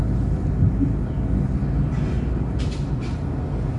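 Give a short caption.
Car on the move.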